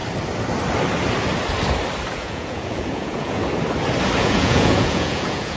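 Small surf waves breaking and washing up onto a sandy beach. The wash swells loudest about two-thirds of the way through.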